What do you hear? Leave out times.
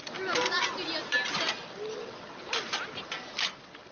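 Hinged steel panels of a folding Firebox camp stove being snapped together: a series of sharp metal clicks and clacks, irregularly spaced, as the panels lock into place.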